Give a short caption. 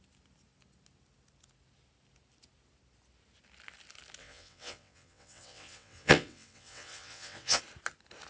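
Hands handling and pulling apart a soft watermelon-shaped clay piece over a bowl of slime, with scattered light clicks and crinkles.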